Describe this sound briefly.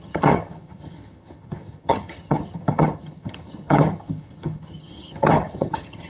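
Hands pressing crumbly pie-crust dough flat into a metal baking tray, with irregular dull thumps and taps.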